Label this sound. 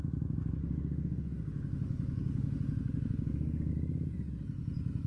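motorcycle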